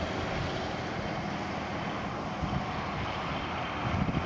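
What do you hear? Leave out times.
Wind buffeting the microphone in uneven low rumbles over the steady rush of a shallow stream.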